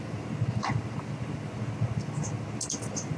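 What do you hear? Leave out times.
Computer mouse clicking a few times.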